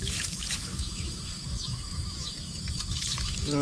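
Water splashing and trickling as a fishing net is handled in shallow water, over a steady low rumble. Small scattered clicks and splashes run throughout. Near the end a short wavering voice sound is heard.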